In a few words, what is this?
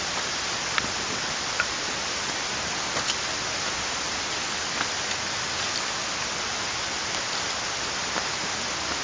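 hand saw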